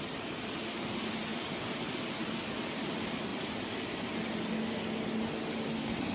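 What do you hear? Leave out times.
N-scale model freight train rolling along the track: a steady rushing noise from the cars' wheels, with a faint low hum that comes and goes.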